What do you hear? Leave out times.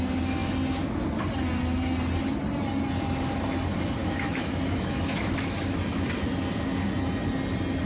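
Hyundai hydraulic excavator's diesel engine and hydraulics running steadily as the boom moves the shear attachment, with a few faint clicks.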